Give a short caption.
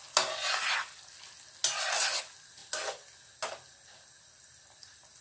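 Slotted metal spatula stirring and scraping through a wet stew in a frying pan.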